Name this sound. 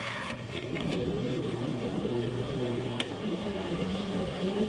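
bandsaw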